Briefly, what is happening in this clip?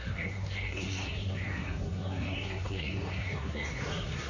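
Small birds chirping repeatedly and faintly over a low steady hum.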